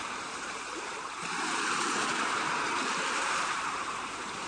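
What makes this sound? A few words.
ocean waves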